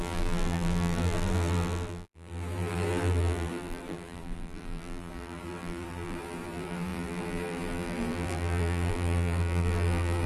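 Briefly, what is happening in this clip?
Medium-size intercity bus running along the road: a steady engine drone with road and traffic noise.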